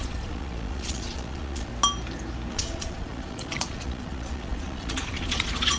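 Wet squishing and small clicks of hands rubbing and squeezing raw conch meat with lime halves in a glass bowl, scrubbing the slime off the conch. A steady low hum runs underneath, and a steady tone comes in near the end.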